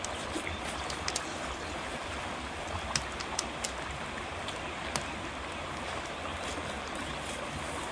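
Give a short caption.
Steady rushing of river water, with sharp crackles and pops from salmon grilling over wood-fire coals.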